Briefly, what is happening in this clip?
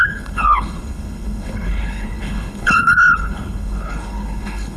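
Kitten meowing.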